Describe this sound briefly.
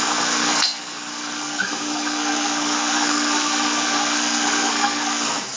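NKR-100MPA underground drill rig running on compressed air: a steady mechanical drone under a loud hiss of air.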